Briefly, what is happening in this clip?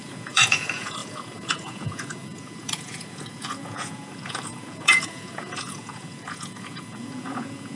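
Chewing a mouthful of chicken curry and rice: faint, scattered wet mouth clicks.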